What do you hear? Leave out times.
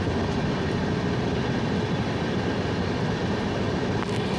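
A moving passenger train's wheels on the rails.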